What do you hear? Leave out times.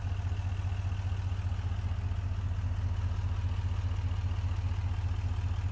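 L5P Duramax 6.6-litre V8 turbo-diesel in a 2019 Silverado 3500 idling steadily, running with a newly replaced #3 injector and showing no codes or leaks.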